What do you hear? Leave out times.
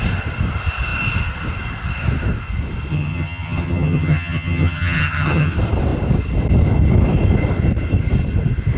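Polish Air Force F-16 fighters taxiing at low power, their F100 turbofans giving a loud, steady high whine over a deep rumble that swells and eases as each jet passes.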